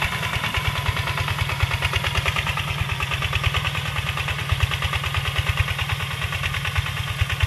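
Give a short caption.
A walking tractor's single-cylinder diesel engine runs steadily under load while it pulls a plough through dry soil. It makes a rapid, even beat of low chugs.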